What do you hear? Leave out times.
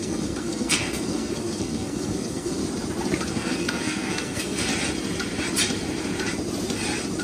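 Rotary milking parlour in operation: a steady low mechanical rumble from the turning platform and milking equipment, with frequent irregular clicks and metallic clanks.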